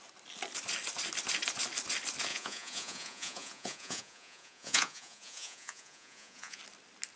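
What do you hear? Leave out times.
Gloved hands handling and fitting small plastic and metal parts into an angle grinder's plastic motor housing: scattered clicks and taps.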